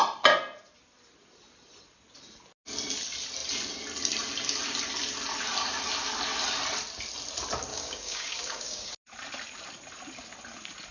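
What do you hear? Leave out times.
Running water splashing, as when washing at a tap, in two long loud stretches that start and stop abruptly, with quieter water sound between.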